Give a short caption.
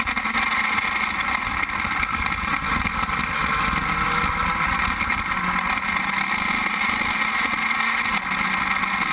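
FS2.0 open-wheel race car's engine heard onboard at speed while lapping a circuit. Its pitch repeatedly climbs and drops as the car accelerates and slows through the gears.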